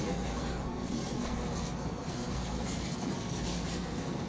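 A train running on the track: a steady rumble with a few faint clicks, and faint voices underneath.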